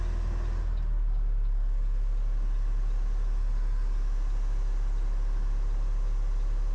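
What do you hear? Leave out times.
Roll-off garbage truck's diesel engine running steadily.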